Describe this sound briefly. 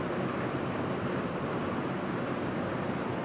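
Raw wastewater rushing through a concrete influent channel ahead of a bar screen: a steady, even rush of water with a faint low hum under it.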